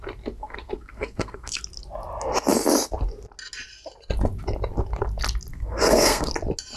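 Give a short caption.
Close-miked mouth sounds of eating creamy pasta.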